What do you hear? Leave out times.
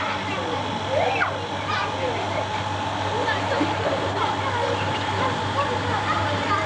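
Children calling and shouting while playing in a swimming pool, over a steady background of voices and water noise.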